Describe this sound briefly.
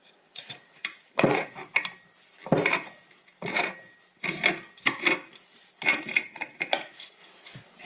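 Threaded brass pipe fittings, wrapped in Teflon tape and pipe dope, being tightened with a pipe wrench and tongue-and-groove pliers.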